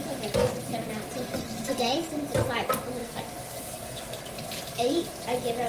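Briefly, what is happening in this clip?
Kitchen tap running steadily, with sharp clicks and knocks from a plastic baby bottle being handled.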